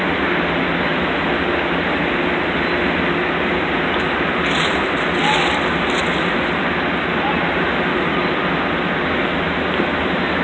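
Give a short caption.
Steady outdoor background noise, an even hiss and hum with no distinct source.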